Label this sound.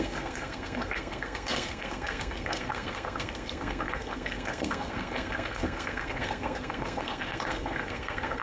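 kitchen knife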